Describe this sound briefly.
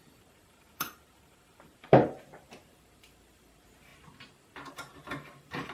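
Workbench handling noises: scattered small clicks and taps of a screwdriver, screws and parts being picked up and fitted around an opened Commodore C64C.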